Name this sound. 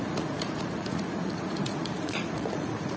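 card reader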